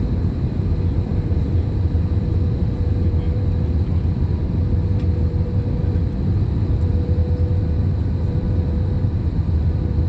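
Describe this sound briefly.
Airbus A320ceo cabin noise on approach: a steady low rumble of engines and airflow with a thin, steady high hum over it.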